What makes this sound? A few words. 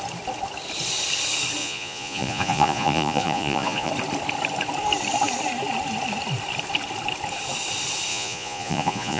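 scuba regulator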